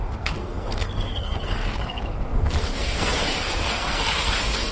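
Water poured from a bucket onto a fish lying in a landing net, a steady splashing that starts about halfway through and runs on for a couple of seconds. A few light knocks come before it.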